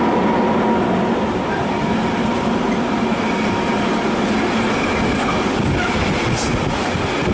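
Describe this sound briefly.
Freight train of container wagons hauled by two electric locomotives passing close by: a steady, loud rumble of wheels on rails.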